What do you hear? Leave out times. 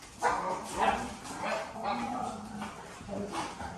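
Dogs play-fighting, barking in short irregular bursts.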